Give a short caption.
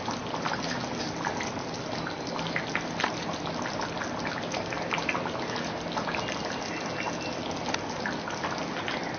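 Chicken curry simmering in an uncovered clay pot: a steady low sizzle full of small bubbling pops.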